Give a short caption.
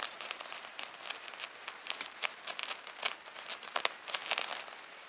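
Small firelighter flame crackling with a steady hiss and many scattered sharp pops.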